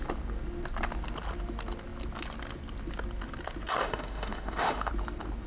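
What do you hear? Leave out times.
Pokémon booster pack foil wrapper crinkling in the hands.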